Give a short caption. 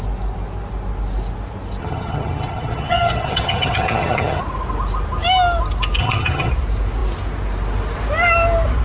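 Cat meowing.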